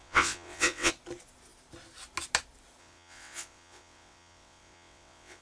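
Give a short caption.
Sharp clicks and light knocks from a wooden spatula and a lacquered wooden box being handled on a workbench.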